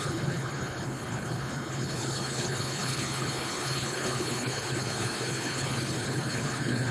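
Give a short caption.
Electric drill mounted in a stand running steadily under load, a spiral end mill cutting into a metal motorcycle clutch cover. There is an even motor hum with a few brief higher-pitched bursts.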